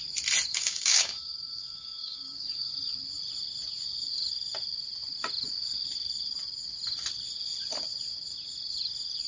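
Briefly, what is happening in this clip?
Insects buzzing steadily in a high, pulsing chorus.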